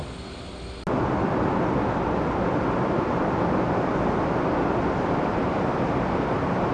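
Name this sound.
air rush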